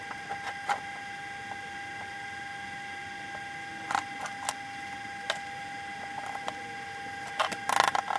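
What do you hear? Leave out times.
Small metal parts clinking and knocking against each other and the workbench as they are handled, in scattered clusters of sharp clicks, over a steady high electrical hum.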